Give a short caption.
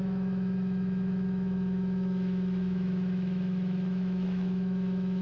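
SAB Goblin 500 electric RC helicopter in flight, heard from a camera on its tail boom: a loud, steady rotor and drive hum.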